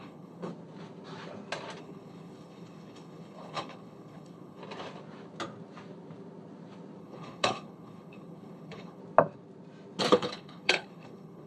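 A nonstick skillet and cooking utensils clanking now and then as the finished omelet is taken off the stove, the loudest clanks close together near the end. A steady low hum runs underneath.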